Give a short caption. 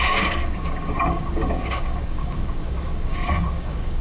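Muffled steady low rumble of a boat at sea, with a few short knocks and clatters from gear being handled on deck.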